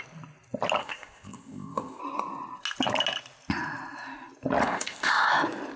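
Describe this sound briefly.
Close-up mouth sounds of eating: chewing food.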